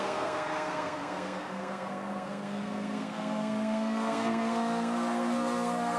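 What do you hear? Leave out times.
Racing car engines running on a racetrack at sustained high revs, heard from trackside.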